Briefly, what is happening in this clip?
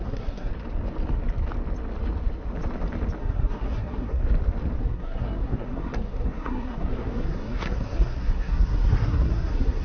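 Wind buffeting a ride-along camera's microphone over the rumble and rattle of a mountain bike running down a dirt trail, with scattered sharp knocks and clicks from the bike.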